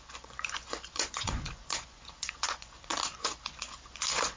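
Plastic packaging crinkling as it is handled, a run of short, scattered crackles and clicks with a soft low thump about one and a half seconds in.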